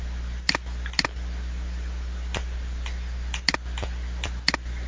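Computer mouse button clicking: four sharp, separate clicks, two close together about a second in and two more a second apart later, over a faint steady low hum.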